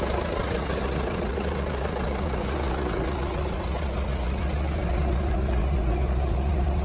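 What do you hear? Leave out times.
Mitsubishi Canter's 4D34 four-cylinder diesel engine idling steadily.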